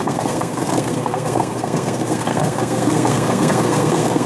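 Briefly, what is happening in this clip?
Homemade Whizbang-style chicken plucker running: a steady electric-motor hum under a rapid, irregular slapping and clattering as the rubber plucker fingers on the spinning feather plate tumble a chicken against the barrel's fingers. Water sprays from the drilled line around the rim.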